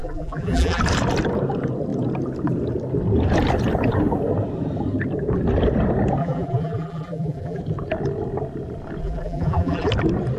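Underwater bubbling and gurgling of divers' exhaled air venting from their hookah regulators, a steady low rumble with louder bursts of bubbles about half a second in, around three and a half seconds in, and near the end.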